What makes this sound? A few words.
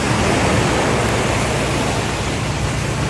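ocean waves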